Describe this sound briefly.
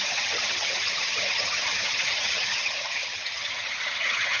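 Rushing creek tumbling over rocks.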